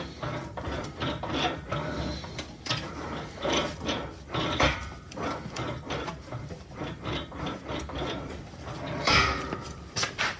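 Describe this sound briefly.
Sheet-metal panel being rolled back and forth through an English wheel, stretching the metal to raise its curve.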